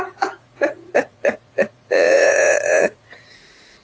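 A woman laughing in a run of short bursts, then a single pitched, wavering vocal sound about a second long.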